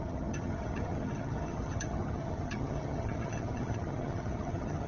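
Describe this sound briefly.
A steady high-pitched insect drone over a low rumble, with scattered faint clicks of small metal parts being handled at a trailer wheel hub.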